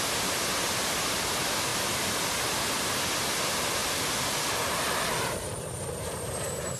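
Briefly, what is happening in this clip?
Homemade jet kart's jet engine with afterburner, on a static test. It spools up with a rising whine, runs loud and steady with the afterburner lit.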